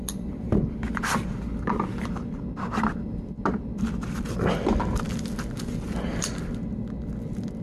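Handling noise from unboxing: a cardboard knife box handled and opened, then plastic bubble wrap crinkling as a folding knife's blade is worked against it to cut it open. Scattered light clicks, scrapes and crinkles.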